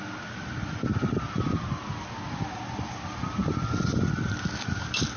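A siren wailing, its pitch slowly rising and falling about once every four seconds. Twice, short bouts of rough low noise from the two dogs play-wrestling are louder than the siren.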